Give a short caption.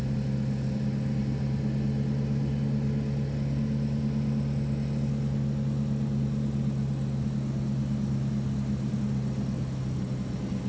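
Bus engine heard from inside the cabin.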